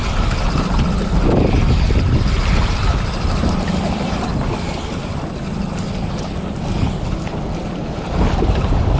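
Wind buffeting the microphone on a small open boat at sea, with water against the hull and a faint steady hum underneath.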